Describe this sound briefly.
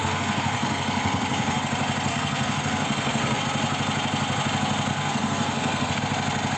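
Petrol engine of a homemade mini tractor idling steadily, driving its belt-driven hydraulic pump.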